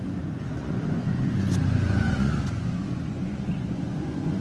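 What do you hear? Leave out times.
Road vehicles passing one after another.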